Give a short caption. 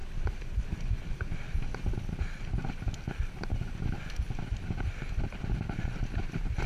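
Mountain bike rolling over a dirt trail: tyres crunching on the packed dirt and gravel, with a continuous low rumble and irregular knocks and rattles from the bike bouncing over bumps.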